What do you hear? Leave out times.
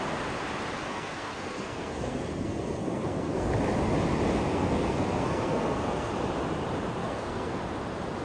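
Pacific Ocean surf breaking on a sandy beach.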